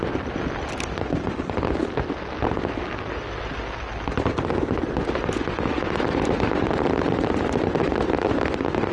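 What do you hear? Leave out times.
Fireworks display.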